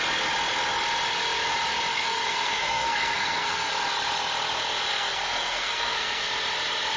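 Cordless Makita jigsaw sawing a curve into a wooden plank, running steadily at a constant speed.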